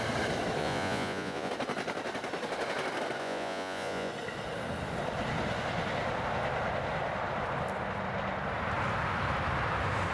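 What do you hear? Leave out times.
Metro-North GP40FH-2 diesel locomotive with a turbocharged EMD V16 engine, running steadily as it approaches.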